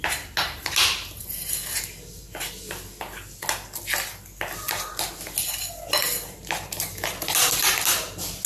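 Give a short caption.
A metal spoon stirring a thick mixture of melted chocolate and chopped peanuts in a glass bowl, clinking and scraping against the glass.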